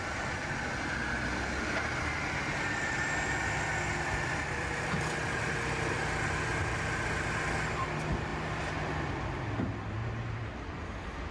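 Dacia Duster's engine running as the car rolls up and stops, with a steady low engine note that cuts out about ten and a half seconds in.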